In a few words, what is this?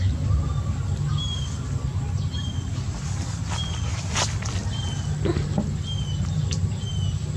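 bird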